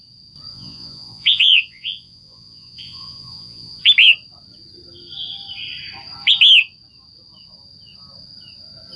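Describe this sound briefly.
Female red-whiskered bulbul calling.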